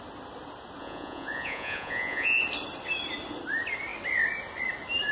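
Woodland birds singing: faint, short curved chirps, one after another, starting about a second in, over a quiet forest background.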